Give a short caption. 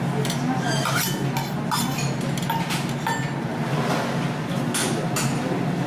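Scattered sharp clinks and taps of metal cooking tools on a steel teppanyaki griddle, a dozen or so spread irregularly, over a steady low background noise.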